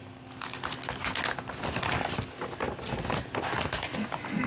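Stiff plastic cover film and a paper-backed diamond painting canvas crinkling and crackling as they are handled and turned over. The crinkling starts about half a second in and goes on in an irregular run of crackles.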